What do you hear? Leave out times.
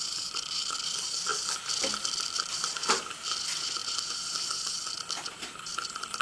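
Dental saliva ejector sucking in a patient's mouth.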